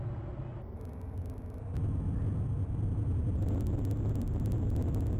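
Wind buffeting an outdoor nest-cam microphone: an irregular low rumble that grows louder about two seconds in.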